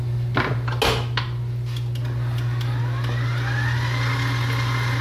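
Stand mixer motor starting about two and a half seconds in, its whine rising in pitch for about a second and then holding steady as the beater runs through a batter of creamed butter and egg. Before that come two sharp knocks about a second apart, the second the louder, as the steel bowl is scraped down.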